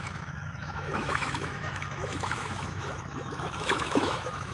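Feet wading through shallow, muddy water: scattered splashes and sloshes, the loudest about three and a half seconds in, over a steady low background rumble.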